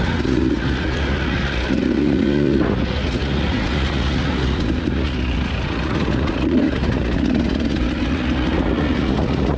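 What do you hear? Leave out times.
Dirt bike engine revving up and down again and again as it is ridden along a trail, under a constant rush of wind and ground noise.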